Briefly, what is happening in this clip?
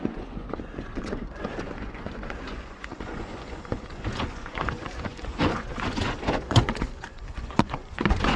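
Mountain bike rolling down a rocky trail: tyres crunching over rock and grit.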